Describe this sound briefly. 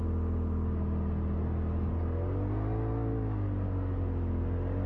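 2021 Polaris RZR Turbo S's turbocharged twin-cylinder engine driving hard over sand dunes, heard from the driver's seat. The engine speed rises and falls several times with the throttle over a steady deep drone.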